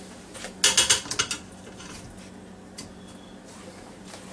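Kitchen tongs clanking against the metal rack and inner pot of a Ninja Foodi cooker while a steak is lifted out. There is a quick cluster of clanks about a second in and a single click near three seconds.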